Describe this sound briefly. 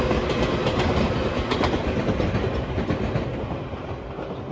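A JR 115-series electric train passing at speed, its wheels clacking over the rail joints.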